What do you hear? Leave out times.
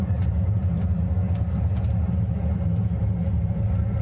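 Charcoal burning in a barbecue grill, crackling with frequent irregular pops and snaps over a loud, steady low rumble.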